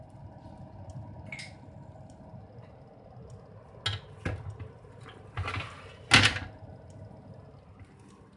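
Kitchen handling clatter: a few short knocks and scrapes about halfway through, the loudest about six seconds in, over a low steady hum.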